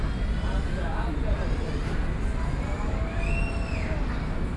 康樂里, Taipei city - Chat
Outdoor seating area and coffee, Traffic Sound, Environmental sounds, Pedestrian
Please turn up the volume a little
Binaural recordings, Sony PCM D100 + Soundman OKM II
Taipei City, Taiwan